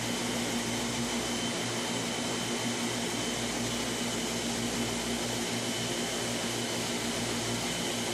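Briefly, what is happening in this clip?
Aquarium equipment running: a steady mechanical whir with a low hum and a thin, high whine, unchanging throughout.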